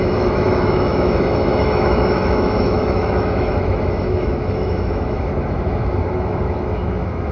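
TasRail freight train hauled by two diesel locomotives, TR13 and TR02, running steadily at a distance: a continuous rumble and hum with a few steady higher tones that fade about five seconds in.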